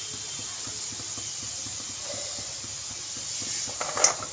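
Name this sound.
skimmer stirring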